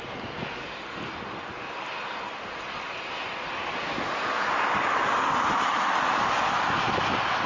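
Boeing 787-9 airliner's Rolls-Royce Trent 1000 engines on final approach: a steady jet rush that swells from about halfway through as the plane draws near, loudest around five and a half seconds in.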